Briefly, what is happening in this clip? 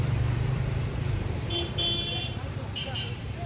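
Street traffic noise: a steady low rumble of vehicles.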